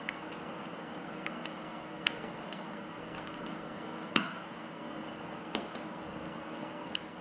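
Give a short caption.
Small sharp clicks and taps from the iPhone 3G's metal-backed LCD assembly being pressed and snapped onto its touchscreen frame by hand. About eight or nine irregular clicks.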